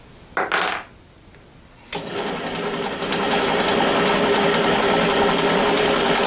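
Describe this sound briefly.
Benchtop drill press.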